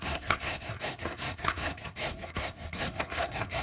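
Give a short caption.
A carrot being grated on a stainless steel grater.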